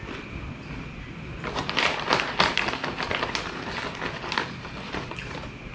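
Plastic snack bag crinkling and crackling as it is handled and a hand reaches in for chips, densest between about one and a half and four and a half seconds in.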